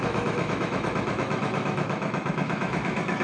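A motor or engine running steadily, with a fast, even pulse.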